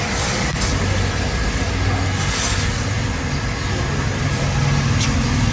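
Steady low rumble of road traffic, swelling slightly near the end, with a faint steady hum. A couple of light clicks come from a metal fork against a ceramic plate.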